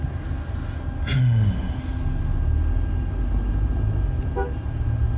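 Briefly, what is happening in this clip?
Steady low rumble of the moving SUV heard inside the cabin.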